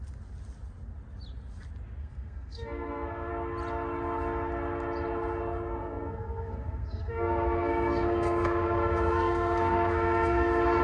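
Multi-chime air horn on Canadian Pacific's lead F-unit diesel locomotive sounding two long blasts: the first starts about two and a half seconds in, the second just past halfway and is still sounding at the end. Under it runs a low train rumble that grows louder.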